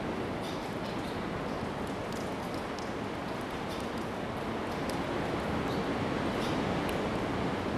燕子洞, Lüdao Township - In a large cave inside
In a large cave inside
Zoom H2n MS +XY
Taitung County, Taiwan, 31 October, ~09:00